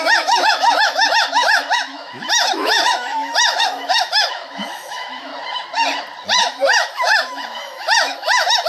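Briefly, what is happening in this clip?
Gibbons singing in rapid series of repeated whooping notes, with a dog howling along.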